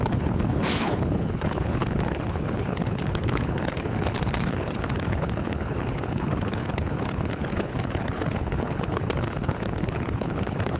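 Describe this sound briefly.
Steady wind rushing over the microphone of a moving motorcycle, with the bike's running and road noise underneath.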